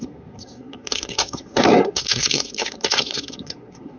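Foil wrapper of a hockey card pack being snipped with scissors, then crinkling loudly in a run of crackles as it is pulled open and the cards are slid out, from about a second in.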